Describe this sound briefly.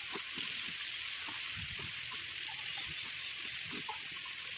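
A cow being milked by hand: a run of faint, quick squirts of milk into a bucket already partly full.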